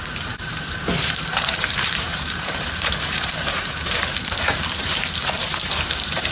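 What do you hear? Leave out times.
Sliced almonds and cashews sizzling and crackling in hot ghee in a wok as they are stirred.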